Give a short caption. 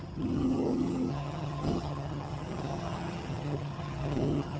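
Dirt bike engine (2015 Beta 250RR) revving up and down over and over as it is ridden along a rough trail, with scattered knocks and clatter from the bike over the ground.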